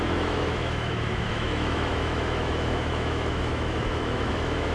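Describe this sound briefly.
Motorbike engine running steadily while riding along a paved road, heard from the rider's seat with road and wind noise.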